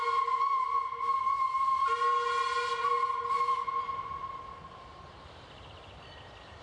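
Steam locomotive whistle on a metre-gauge line blowing one long blast, a chord of several notes that shifts slightly about two seconds in and dies away a little past the middle.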